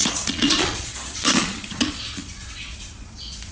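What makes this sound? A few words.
blender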